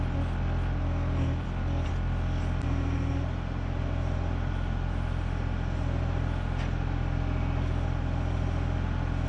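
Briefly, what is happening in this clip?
Kubota KX040 compact excavator's diesel engine running steadily while the arm rakes palmetto roots out of the ground, heard from the operator's seat.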